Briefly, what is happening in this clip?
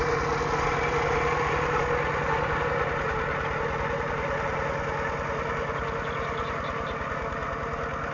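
Kubota RT120 single-cylinder diesel engine on a two-wheel walking tractor running steadily under load in wet mud, with a rapid knocking beat.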